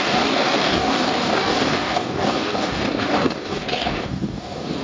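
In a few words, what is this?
wind noise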